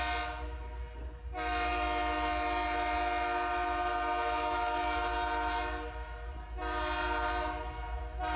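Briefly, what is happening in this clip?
CN GE "GEVO" diesel locomotives sounding their multi-chime horn in a string of long blasts with short ones between, ending in the long-long-short-long grade-crossing pattern. The diesel engines rumble low and steady beneath the horn.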